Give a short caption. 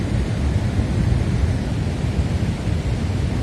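Flash-flood torrent rushing past: a steady, unbroken noise with a heavy low rumble.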